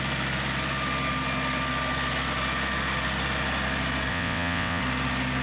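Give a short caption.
Yanmar tractor's diesel engine working steadily under load as its steel cage wheels churn through deep paddy mud.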